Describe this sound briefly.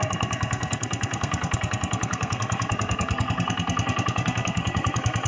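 Old Kubota single-cylinder diesel engine of a hand tractor running steadily under load while it pulls a moldboard plow through wet paddy mud.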